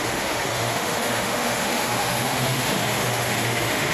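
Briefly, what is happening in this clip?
Prewar tinplate toy trains running on the layout: a steady whir and rattle of their motors and wheels on the tin track, over a low steady hum. It swells and fades gently as trains pass close by.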